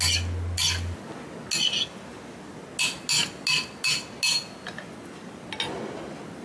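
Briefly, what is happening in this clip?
A metal spoon clinks and scrapes against the glass bowl of a small electric food chopper in quick irregular runs of taps.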